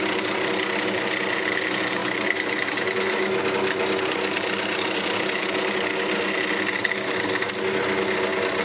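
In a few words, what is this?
wood lathe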